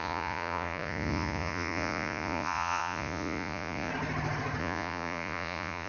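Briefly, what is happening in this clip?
Coconut coir decorticator running, driven by its single-cylinder diesel engine running steadily.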